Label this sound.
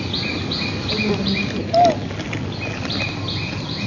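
animal calls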